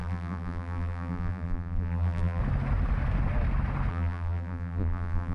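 Maserati Quattroporte's V8 engine running steadily at low revs as the car rolls slowly past, with no revving.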